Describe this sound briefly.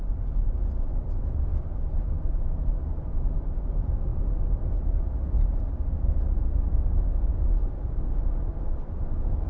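Steady low rumble of engine and road noise inside the cab of a 2022 Nissan Frontier Pro-4X driving at city speed: its 3.8-litre V6 and all-terrain tyres on the pavement.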